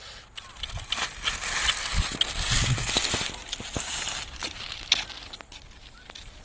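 Thin plastic bag crinkling and rustling as it is handled and carried, with many small crackles. It is loudest over the middle few seconds, then fades.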